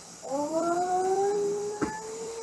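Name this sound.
vocal call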